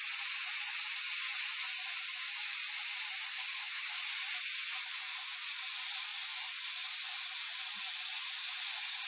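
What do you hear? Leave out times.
Steam hissing steadily and loudly out of the open petcock on the lid of a 1920s All American No. 7 pressure canner as it vents.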